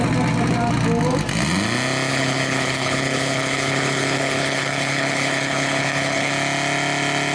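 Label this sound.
fire pump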